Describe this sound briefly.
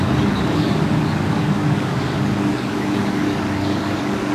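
Steady low hum of a running motor, with a few held low tones.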